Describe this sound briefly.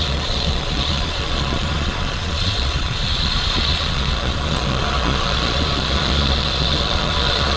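Steady wind rumble on the microphone of a camera carried on a road bike moving at speed.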